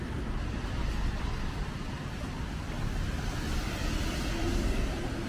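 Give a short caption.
City street traffic noise: a steady hum of passing vehicles.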